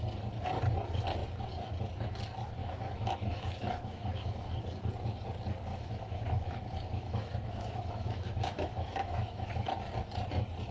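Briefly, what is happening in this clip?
Fishing boat's engine running steadily, with water rushing and many scattered knocks and slaps of skipjack tuna being swung aboard onto the deck.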